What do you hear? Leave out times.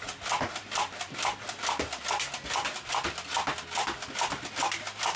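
Nerf Rival Artemis pump-action foam-ball blaster slam-fired in rapid succession.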